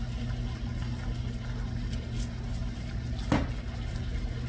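A steady low hum with one sharp click from a plastic seasoning canister about three and a half seconds in, as the shaker is handled and put down on the counter.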